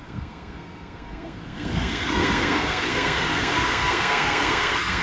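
Keikyu 1500-series electric train running at speed, heard inside the passenger car: a steady rumble and hiss of wheels on rail that turns suddenly much louder about two seconds in, as the train enters a tunnel, and stays loud.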